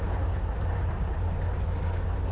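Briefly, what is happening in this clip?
The diesel engine of a 1951 Leyland bus cut down into a tow truck, idling steadily just after a push-button start, heard from inside its cab.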